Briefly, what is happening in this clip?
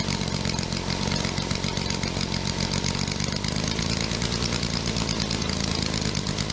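Homemade 60 cm³ three-cylinder model engine, built after a large ship's diesel, running steadily at a fast, even beat with a faint steady whine over it.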